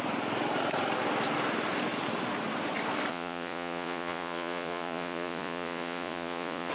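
Steady rushing background noise, with a few faint clicks.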